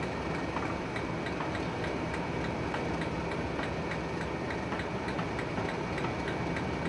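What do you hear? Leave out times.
Class 37 diesel-electric locomotive's English Electric V12 engine idling, a steady drone with a high steady whistle above it, while railway coaches roll past on the adjacent line.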